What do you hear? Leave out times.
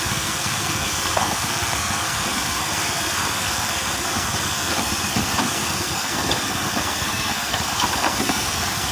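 Engines of a bulldozer and a dump truck running steadily under an even hiss while the truck tips its load of dirt.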